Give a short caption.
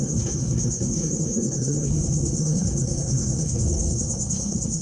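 Steady high-pitched drone of insects, with a low steady rumble underneath.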